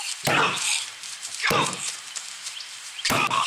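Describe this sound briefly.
Three sharp punch-like smacks during a staged scuffle.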